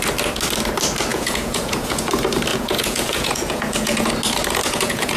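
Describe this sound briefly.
Tochef full-size mechanical keyboard with silent red (low-noise linear) switches, typed on softly and continuously: a steady, rapid stream of muted key clacks.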